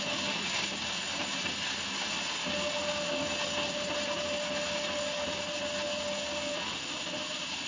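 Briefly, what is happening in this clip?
Horizontal band sawmill running, a steady hissing noise with no break.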